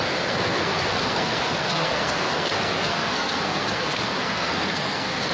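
Steady rushing of water from a waterfall, with scattered light ticks of footsteps on the leaf-littered forest trail, one sharper about halfway through.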